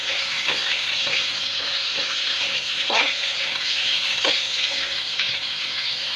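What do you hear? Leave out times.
Pork, garlic and red onion sizzling steadily in hot oil in a steel wok, the sauté stage of pancit bihon, with a spatula stirring and a few sharp clicks of the spatula against the wok.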